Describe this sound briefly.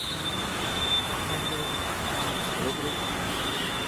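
Busy street noise: a steady rumble of road traffic with a thin, high-pitched squeal that comes and goes.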